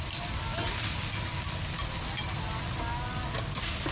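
Busy street-market ambience: a steady low traffic rumble with faint voices and scattered clicks of clatter, and a hiss that swells near the end.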